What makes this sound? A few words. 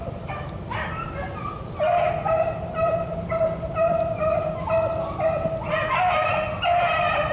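hounds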